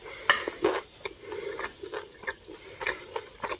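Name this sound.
cutlery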